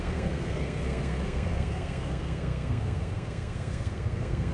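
Steady low rumble of road traffic, with no single vehicle or event standing out.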